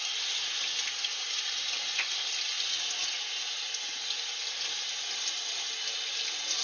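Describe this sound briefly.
Kitchen tap running steadily into a stainless steel sink, the water splashing over a head of hair being rinsed under it.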